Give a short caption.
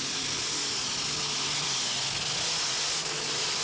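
John Deere light super stock pulling tractor at full throttle down the track.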